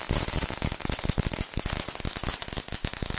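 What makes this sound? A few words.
firework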